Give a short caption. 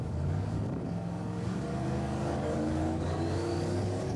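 Turbocharged 4.8-litre V8 of a drag-racing Chevrolet Silverado running at the starting line.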